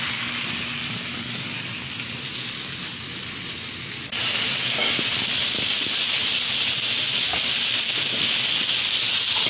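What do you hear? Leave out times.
Shrimp, chicken breast and steak sizzling on an electric griddle, a steady hiss.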